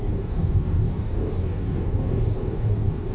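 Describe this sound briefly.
Steady low rumble of a Hyderabad Metro Rail train, heard from inside the car as it runs along the track. A faint steady tone sits above the rumble.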